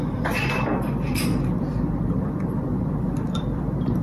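A steady low hum, with two brief noises about half a second and one and a half seconds in and a few faint clicks.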